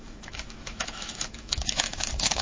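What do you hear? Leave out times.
Foil wrapper of a Panini Donruss basketball card pack crinkling and crackling in gloved hands as it is worked open.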